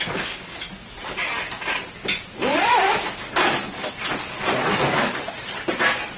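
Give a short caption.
Scattered light knocks and clatter as a drummer settles in at a drum kit.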